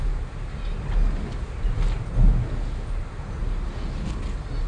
zie (en hoor) mij malen in dit stadsgebied
het suizen van de wieken : zie (en hoor) mij malen, zie mij pralen in dit stadsgebied ....
rustling sound of the turning wicks
9 July 2011, ~18:00